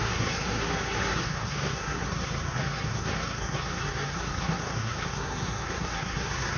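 Pressure washer spraying a steady high-pressure jet of water onto a greasy truck frame, the spray hissing against the metal over a constant low drone from the washer's motor and pump.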